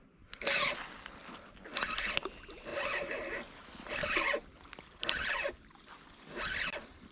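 A person breathing hard close to the microphone, one rushing breath about every second, with a single sharp click about two seconds in.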